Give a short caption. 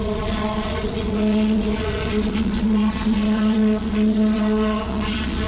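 Pressure washer running with a steady hum, its water jet hissing onto block paving.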